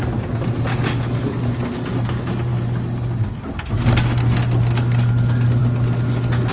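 Garage door opener motor running with a steady hum. It cuts out for a moment about three seconds in, then runs again and winds down near the end. The break fits the opener stopping and reversing the door when a foot breaks the safety-sensor beam.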